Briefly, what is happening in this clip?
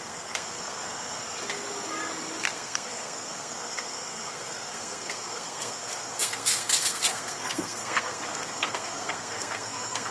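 Steady, high-pitched insect chorus, a continuous drone at two pitches.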